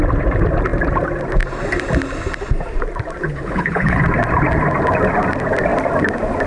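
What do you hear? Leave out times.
Scuba regulator breathing heard underwater.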